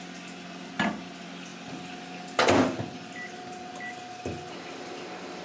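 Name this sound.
faucet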